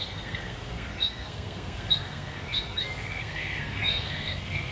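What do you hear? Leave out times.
Outdoor ambience of many small birds chirping and twittering.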